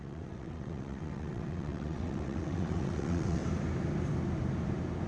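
Diesel engine of an overloaded log truck running under load, mixed with motorcycle engines close by. It is a steady, pulsing low rumble that grows a little louder over the few seconds.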